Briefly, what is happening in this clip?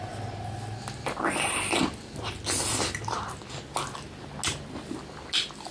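A person chewing mouthfuls of rice and chicken curry eaten by hand, with many short mouth clicks and smacks.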